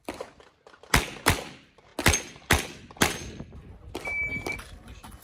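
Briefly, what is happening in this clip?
Pistol shots fired in fast strings of several shots each, with short pauses between strings, and steel targets ringing briefly when hit.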